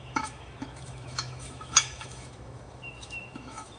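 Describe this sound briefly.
Camp cooking: utensils and cookware clinking and knocking.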